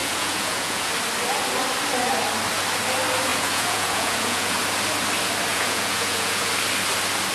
Hanuschgasse, Wien, Österreich - Schmetterlinghaus
visit of the Butterfly Greenhouse, Burggarten, Vienna.
25 January 2022